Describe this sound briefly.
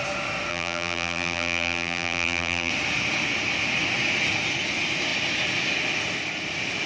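A freight train passing at close range.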